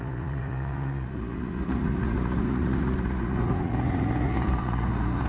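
Kuba Blueberry 50 cc scooter engine running under way through an aftermarket Akrapovic exhaust tube, with a baffle at the inlet and a silencer at the tip. It gives a steady, even note that picks up a little and gets louder about two seconds in.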